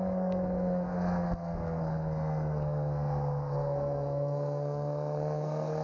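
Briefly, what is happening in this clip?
Exhaust note of an F56 Mini Cooper S's turbocharged 2.0-litre four-cylinder through an Invidia Q300 cat-back exhaust in sport mode while driving. Its pitch rises and falls slowly with engine speed, with a few brief drops in level. It is muffled by the waterproof camera case.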